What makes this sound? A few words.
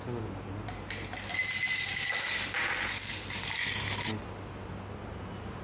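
ice cubes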